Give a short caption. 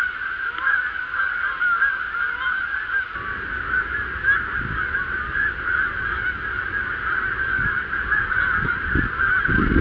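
A large flock of geese calling overhead: a dense, continuous chorus of overlapping honks that grows louder as the birds come over.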